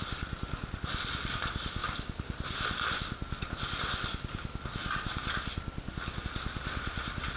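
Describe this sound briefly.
Foam packing peanuts rustling and squeaking faintly as hands dig through them in a cardboard box, in short irregular bursts.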